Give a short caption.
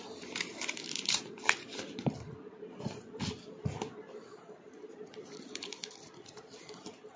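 Small handmade paper bags being torn open and crinkled by hand, in several bursts of tearing and rustling paper.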